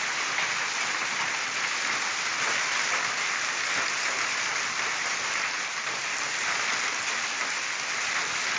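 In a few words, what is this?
hail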